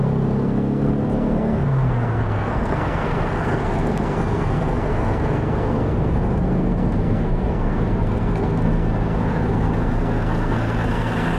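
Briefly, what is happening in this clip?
1965 Porsche 356C 1600 SC's air-cooled flat-four engine running steadily at freeway speed, with wind and road noise.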